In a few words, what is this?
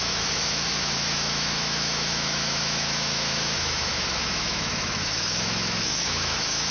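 lawn mower engine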